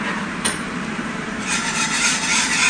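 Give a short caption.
A utensil stirring and scraping in a pot on the hob.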